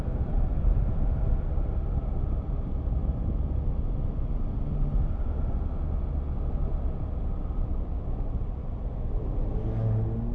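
Motorcycle riding at speed: wind rushing over the camera with the engine's low rumble underneath. About nine seconds in, the engine note rises.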